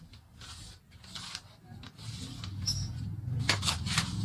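Paper and plastic sheets rustling and scraping on a workbench as they are handled, with a few sharp clicks about three and a half seconds in. A low rumble builds up steadily through the second half.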